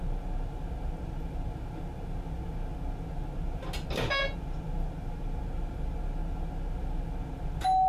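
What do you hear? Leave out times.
Steady rumble inside the cab of a Mat '64 electric train.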